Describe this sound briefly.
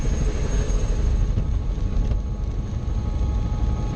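Helicopter turbine engine and main rotor running at speed for takeoff, heard from inside the cabin: a steady deep rumble with a constant high whine over it.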